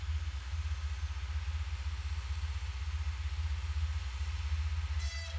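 Tractor engine running hard, driving a boom-mounted rotary sawblade that is cutting into tree limbs: a loud, steady, deep drone with a constant hiss over it.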